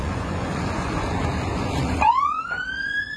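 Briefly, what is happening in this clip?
Ambulance siren wailing in slow cycles, each rising quickly, holding.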